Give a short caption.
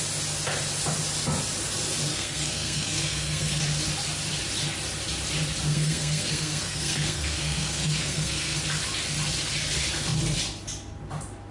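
Kitchen tap running into the sink as hands are washed under it, a steady splashing hiss.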